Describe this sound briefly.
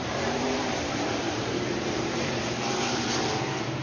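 A pack of dirt-track race cars running together around a clay oval. Several engines rise and fall in pitch as the cars go through the turns and down the straights.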